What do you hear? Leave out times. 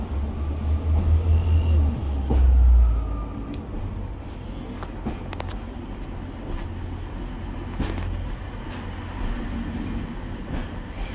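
Pacer diesel railbus running.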